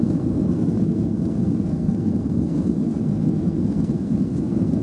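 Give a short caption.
Jet airliner's engines at takeoff power, a steady loud roar with a deep rumble heard inside the cabin, as the plane accelerates down the runway on its takeoff roll.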